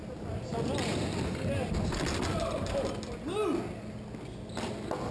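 Hockey players shouting during a scramble in front of the goal, with a burst of clattering stick and ball impacts about one and a half seconds in. A single sharp crack comes near the end.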